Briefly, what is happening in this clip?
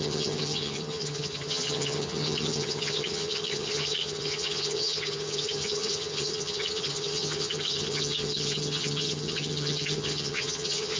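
Shallots, garlic and ginger frying in hot oil in a frying pan, a dense sizzle with many small crackles and pops, over a steady hum.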